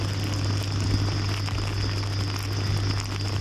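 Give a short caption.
Dishwasher running, heard from inside the tub.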